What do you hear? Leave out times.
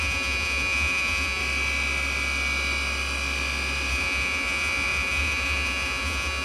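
NEC D3711 170MB 3.5-inch hard drive spinning at speed, a steady high whine with an even hum beneath and no head seeks: the drive is spun up and idling.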